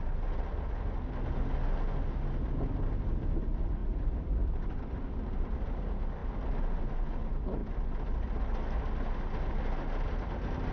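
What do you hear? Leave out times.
Suzuki Every Wagon kei van driving in heavy rain: a steady low engine and road rumble under the hiss of rain and wet tyres.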